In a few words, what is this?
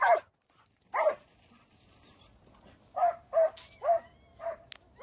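dog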